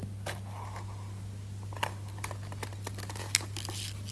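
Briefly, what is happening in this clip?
A cardboard watch box being handled and opened: scattered scrapes and light clicks as the box slides out of its sleeve and the hinged lid is lifted, over a steady low hum.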